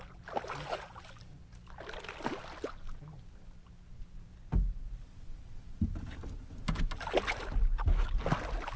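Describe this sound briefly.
Water splashing in short bursts as a hooked redfish thrashes at the surface beside a boat.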